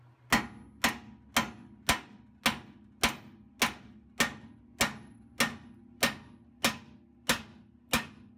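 A big hammer strikes a steel nut threaded flush on a Porsche 914's rear axle shaft, driving the shaft out through the hub. There are about fifteen steady blows, roughly two a second, starting about half a second in, each with a short metallic ring.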